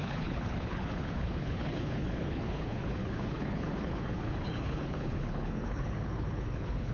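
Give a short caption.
Steady road and traffic noise from a car driving through city streets: a constant low rumble, with other vehicles passing by now and then.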